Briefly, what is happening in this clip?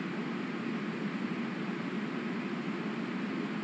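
Steady, even rush of river water, with no changes or separate events.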